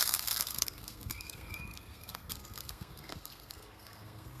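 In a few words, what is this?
footsteps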